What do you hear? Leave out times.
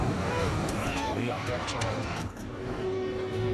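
Car engine started and running loudly.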